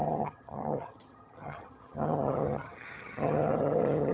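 Chocolate Labrador retriever play-growling in three drawn-out growls, the last one the longest.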